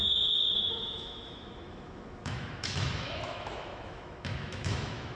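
Referee's whistle, one long blast authorising the serve, then a volleyball bounced on the hardwood gym floor four times, in two quick pairs, by the server before serving.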